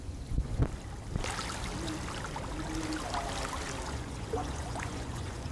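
Water curtain sheeting down a stepped black stone wall and splashing into a pool, a steady watery patter. A sharp thump, the loudest sound, comes about half a second in.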